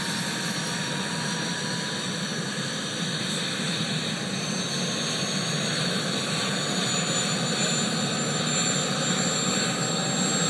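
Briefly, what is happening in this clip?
Jakadofsky model gas turbine of a scale Scout radio-controlled helicopter spooling up on the ground.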